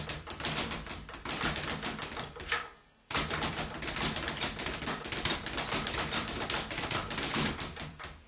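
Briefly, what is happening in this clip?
Speed bag being punched in a fast, continuous rattle of double-punch combinations.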